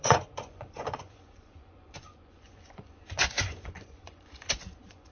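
Sharp clicks and taps of a laptop RAM module being handled over the opened laptop base: a few clicks just after the start and about a second in, then a cluster around three and a half to five seconds in.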